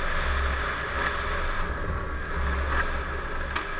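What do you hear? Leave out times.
Kundo KRD 70 moped's two-stroke 70cc engine, fitted with a Stage6 kit, Mikuni carburettor and a new exhaust, running at speed under way, with wind buffeting the helmet-mounted microphone.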